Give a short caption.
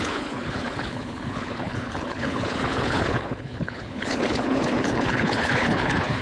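Mountain bike riding a dirt singletrack: continuous tyre and trail noise with the bike rattling over the ground, mixed with wind buffeting the action-camera microphone.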